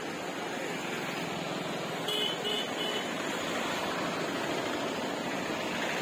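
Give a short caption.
Steady rushing of a river in full flood, its fast muddy current churning and swirling.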